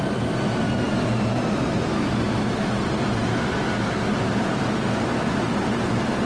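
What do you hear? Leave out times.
Jet engines of an Alitalia Embraer E-Jet on the ground, a steady rumble with a faint whine that drifts slowly in pitch.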